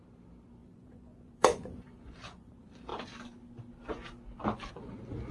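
Scattered rustles and light knocks from a phone being carried and handled while someone moves about a small room, with one sharp click just under one and a half seconds in, over a steady low hum.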